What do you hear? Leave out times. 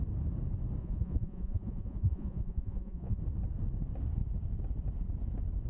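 Airflow buffeting the microphone of a camera mounted on a hang glider in flight: a steady, low wind noise with no pauses.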